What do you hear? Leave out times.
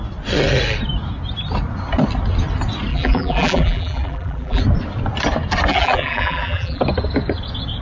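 Old Eberspacher D4 diesel heater being taken apart by hand: irregular clicks, knocks and scraping as its brittle, disintegrating plastic casing is worked loose with a screwdriver and pulled off the metal heat exchanger.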